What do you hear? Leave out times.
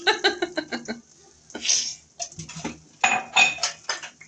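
Water poured into a stainless-steel cooking pot and a metal spoon clinking and knocking against the pot.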